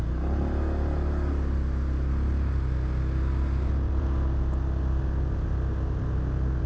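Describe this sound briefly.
Engine and road noise of a moving vehicle cruising steadily: a continuous low hum over tyre and wind noise.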